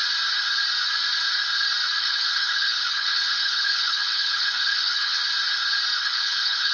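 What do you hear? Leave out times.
A model locomotive's DCC sound decoder (Uhlenbrock Intellisound) plays a steady steam hiss through the small loudspeaker in the tender.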